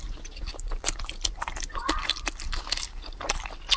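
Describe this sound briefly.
Close-miked eating: wet chewing and mouth clicks as a dumpling is chewed.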